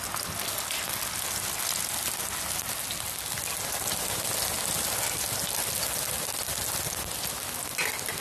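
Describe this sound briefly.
Beef chapli kababs sizzling on a tawa, over the steady hiss of heavy rain falling on wet pavement.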